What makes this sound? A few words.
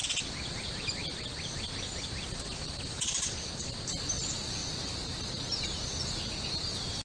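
bird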